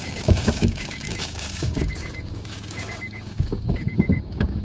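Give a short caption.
Car's door-open warning chime beeping in a steady repeating pattern while people shift and climb out of their seats.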